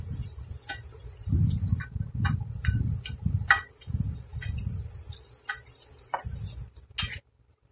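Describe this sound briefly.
A plastic spoon stirring and turning chunks of meat on the bone in a pot, with irregular clicks and taps of the spoon against the pot.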